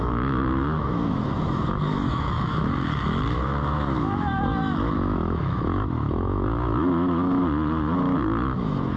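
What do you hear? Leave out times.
Several motocross bikes racing, their engines revving up and falling back over and over, the rising and falling engine notes overlapping one another.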